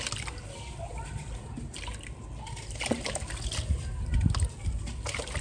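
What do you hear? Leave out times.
Soft sand-cement chunks being squeezed and crumbled by hand in a bucket of water.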